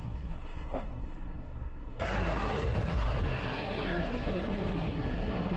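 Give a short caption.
Car driving on a highway: a steady low hum of engine and tyres.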